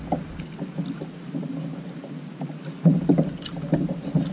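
Water lapping against a plastic fishing kayak's hull, with small irregular knocks of gear and hull. The knocks are sparse at first and come more often from about three seconds in.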